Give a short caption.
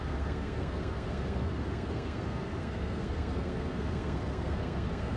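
Helibrás AS350 B3 Esquilo helicopter's turbine and main rotor running steadily in cruise flight, heard loud from inside the cabin.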